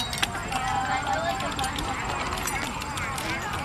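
Many light clicks and rattles from movement along a paved path, over faint distant voices.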